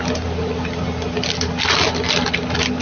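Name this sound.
plastic packaging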